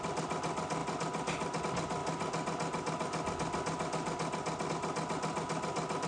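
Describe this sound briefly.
CNY E900 portable embroidery machine stitching a design: a fast, even needle rhythm over a steady motor hum, unbroken throughout.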